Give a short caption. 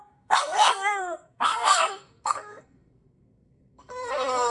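French bulldog puppy howling: a string of short, wavering calls.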